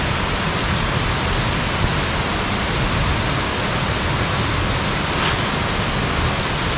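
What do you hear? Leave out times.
Steady, even rush of falling water: the Rincón waterfall, close ahead, heard through the forest.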